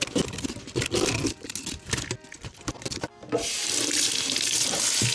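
Metal fish scaler scraping in quick irregular strokes over a largemouth bass's scales in a stainless steel sink; about three and a half seconds in, the faucet runs water into the sink for about two seconds.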